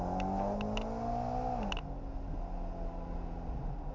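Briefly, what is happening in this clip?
Supercharged BMW M3's V8 heard from inside the cabin.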